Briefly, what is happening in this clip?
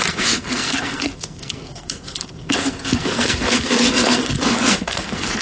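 Irregular rustling and crunching close to the microphone, with scattered sharp clicks and knocks, from handling and movement near the phone, with short quieter gaps between bouts.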